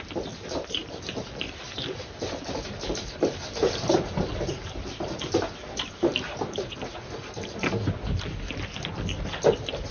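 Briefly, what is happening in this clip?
Pug puppies scrabbling about on a plush dog bed and spread newspaper: many small, scattered rustles and scratches.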